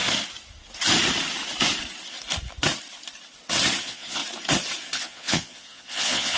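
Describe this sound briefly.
Machete chopping through tall, dry grass stalks by hand.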